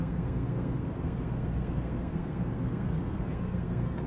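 A steady engine drone at a constant pitch, with no change in speed.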